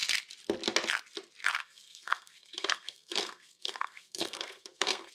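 Dry soap curls crushed in the hands, a quick irregular series of crisp crunches, about two a second, as the thin shavings snap into crumbs.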